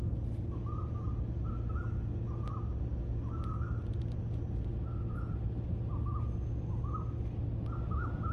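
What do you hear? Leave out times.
Birds chirping over and over, short repeated calls, over a steady low rumble that is the loudest sound.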